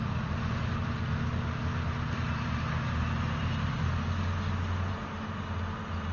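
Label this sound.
excavator engine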